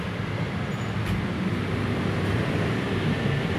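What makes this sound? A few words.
traffic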